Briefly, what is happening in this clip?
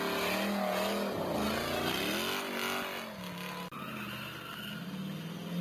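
LS-series V8 in a Datsun 280Z revving hard, its pitch rising and falling over and over as the car spins donuts with the rear tyres squealing.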